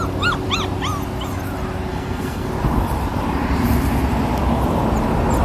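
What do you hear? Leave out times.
Bordoodle puppy whimpering.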